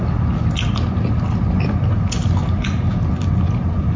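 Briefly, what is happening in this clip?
A person chewing and biting roast duck close to the microphone: wet mouth sounds with scattered sharp clicks and crunches, over a steady low hum.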